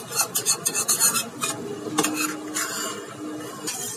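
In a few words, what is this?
spoon stirring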